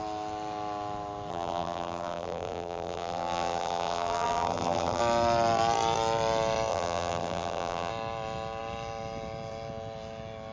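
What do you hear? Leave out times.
Engine and propeller of a radio-controlled Super Stinker model biplane in flight, its note rising and falling in pitch and loudness as it manoeuvres.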